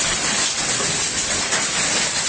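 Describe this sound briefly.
Hailstorm with heavy rain.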